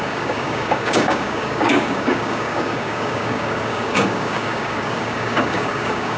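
Several sharp clicks and knocks of hands working on parts at a pickup's exposed frame by the rear wheel, the loudest about one and a half seconds in, over a steady background hum.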